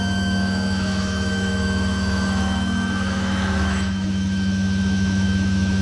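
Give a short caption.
Sliding table saw running steadily while its blade rips a narrow solid-wood board lengthwise, along the grain.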